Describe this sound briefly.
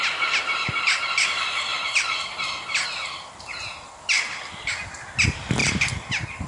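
Bird calls.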